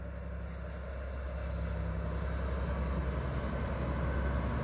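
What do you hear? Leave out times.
Freight train of cement hopper wagons headed by two diesel locomotives approaching and passing.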